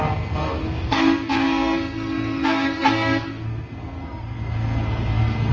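Race-car transporter trucks sounding their air horns: several loud blasts over about two seconds starting about a second in, over a low two-note chord. After that comes the low, steady running of a diesel prime mover as it approaches.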